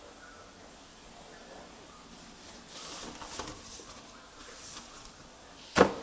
public open air swimming pool - Alf, public open air swimming pool
dressing room, may 31, 2008 - Project: "hasenbrot - a private sound diary"